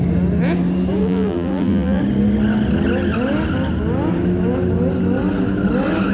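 Stunt motorcycle engines revving hard: one engine is held at a steady high rev throughout while others rev up and down again and again in quick sweeps.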